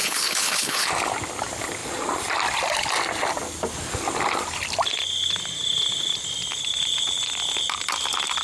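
Water sloshing and rustling with scattered clicks as something is handled. About halfway through, a cricket starts a steady high-pitched trill that carries on.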